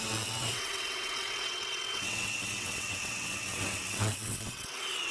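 Angle grinder cutting a notch into the metal roller ring of a diesel injection pump. It runs with a steady high whine under load, and near the end it is switched off and winds down with a falling whine.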